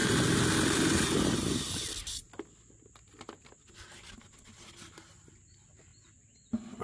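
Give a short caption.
A handheld power tool runs steadily with a whine that rises slightly in pitch.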